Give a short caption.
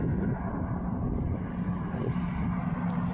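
Outdoor wind noise on the microphone.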